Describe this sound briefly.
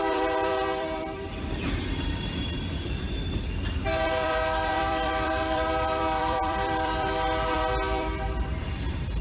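Diesel locomotive's multi-note air horn sounding the grade-crossing signal: long, long, short, long, the last blast held longest. Under the horn is the steady low rumble of the locomotive and its hopper cars rolling past.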